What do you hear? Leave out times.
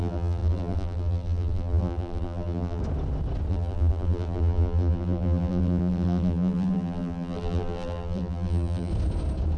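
Rally car engine heard from inside the cabin at full stage pace.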